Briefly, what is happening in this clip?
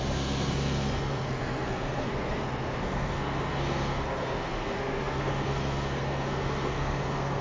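Semi-truck's diesel engine droning steadily with road and tyre noise, heard from inside the cab at highway cruising speed.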